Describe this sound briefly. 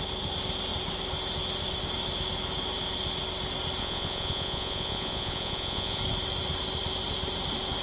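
Vehicle engine idling with a steady low rumble, alongside a constant high-pitched drone.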